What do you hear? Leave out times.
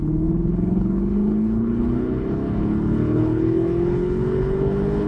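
Aston Martin V8 Vantage's V8 engine heard from inside the cabin on track, accelerating hard: its note rises and drops back several times as it changes up through the gears.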